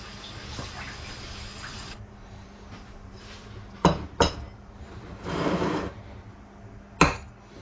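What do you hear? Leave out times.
Kitchen crockery being handled on a worktop: a handful of separate sharp knocks of a ceramic plate and bowl and eggs being set down.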